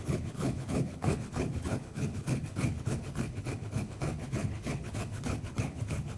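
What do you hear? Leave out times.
Fresh peeled ginger root grated by hand on a long metal rasp grater: rapid back-and-forth scraping strokes.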